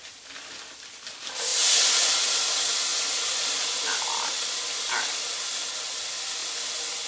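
Frozen pre-chopped onions hitting a hot, oiled frying pan start sizzling suddenly about one and a half seconds in, a steady hiss that eases slightly as it goes on.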